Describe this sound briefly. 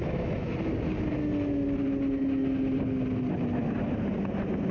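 Sport motorcycle engine running at road speed under heavy wind rush.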